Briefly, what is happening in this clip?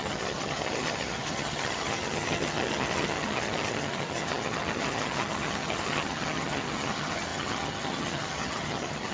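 Tinplate three-rail toy trains running on metal track.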